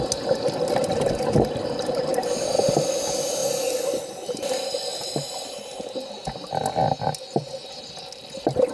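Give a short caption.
Scuba diver breathing through a regulator, heard muffled underwater through the camera housing.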